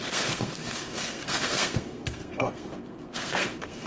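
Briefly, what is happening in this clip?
Thin plastic grocery bag rustling and crinkling, with irregular sharp clicks and taps as small plastic chapstick tubes are dropped into it.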